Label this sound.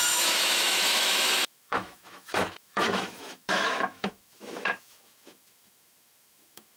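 power saw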